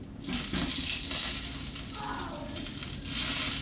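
Eggplant slices frying in oil in a metal frying pan: a steady sizzle, a little stronger near the end.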